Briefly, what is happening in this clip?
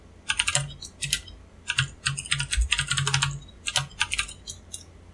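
Computer keyboard typing in quick bursts of keystrokes, with short pauses between bursts.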